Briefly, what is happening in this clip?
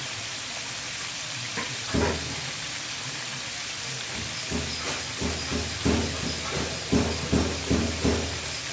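Chicken tenders deep-frying in a pan of hot oil, a steady sizzling hiss.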